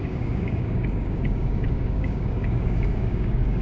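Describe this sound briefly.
Steady low engine and road rumble inside a moving car's cabin.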